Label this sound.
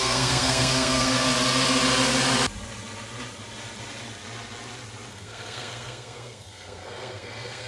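drone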